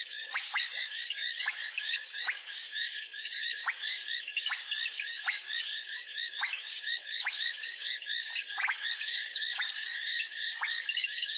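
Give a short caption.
Night chorus of frogs and insects: a steady high-pitched trilling.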